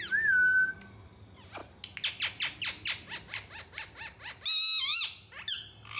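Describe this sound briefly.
Indian ringneck parakeets screeching: sharp high squawks in short bursts.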